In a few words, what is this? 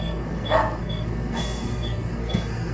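patient monitor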